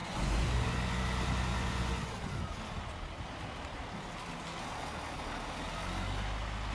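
Crane's engine running, its speed and loudness stepping up about half a second in, easing back after a couple of seconds, and rising again near the end.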